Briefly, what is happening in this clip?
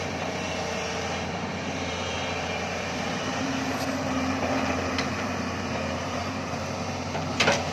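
Doosan crawler excavator's diesel engine running steadily while its log grapple gathers cut logs and branches, with several sharp knocks and clatters of wood scattered through.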